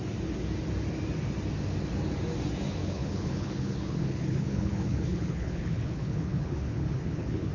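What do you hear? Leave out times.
Steady road traffic: motorcycles and cars passing on a wet road, with tyre hiss over a low rumble.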